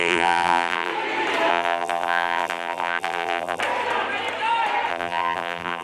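Church congregation's many voices shouting and praising together, with one man's voice on the microphone among them. The voices fill a reverberant hall.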